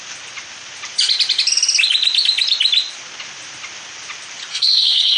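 High-pitched, rapid pulsing trill from a calling creature, in bursts of about two seconds: one starting about a second in that steps down in pitch partway through, and another starting near the end.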